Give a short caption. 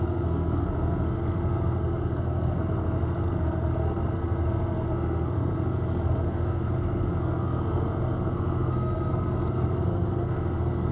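Fiat 640 tractor's diesel engine running steadily under load, driving a Mughal wheat thresher, with the thresher turning as wheat is fed in. The sound stays even and continuous throughout.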